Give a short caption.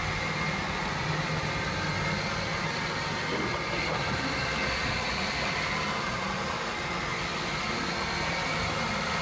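Makita RC200DZ 18V cordless robot vacuum running.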